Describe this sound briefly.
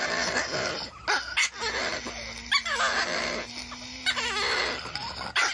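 Two Chihuahuas growling back and forth at each other in repeated, drawn-out grumbles, with frequent short, sharp barks breaking in.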